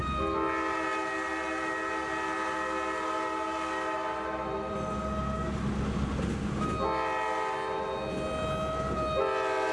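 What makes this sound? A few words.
freight train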